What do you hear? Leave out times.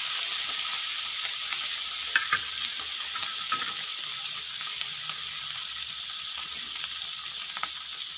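A whole fish frying in hot oil in a nonstick pan.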